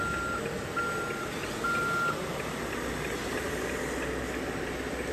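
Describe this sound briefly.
Reversing-alarm beeper on a radio-controlled construction model.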